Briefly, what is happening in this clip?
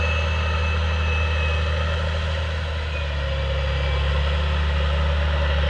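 Challenger MT865C rubber-tracked tractor's Caterpillar C18 diesel engine running steadily under heavy load while pulling a reversible plough, a constant low drone.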